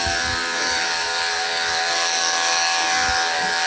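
Cordless electric pet clippers running with a steady buzz as they are worked under a tightly matted, pelted coat close to the skin.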